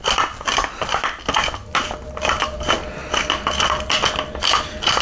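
Tall hand-twisted pepper mill grinding peppercorns: a steady run of uneven gritty clicks and crackles as the top is turned back and forth.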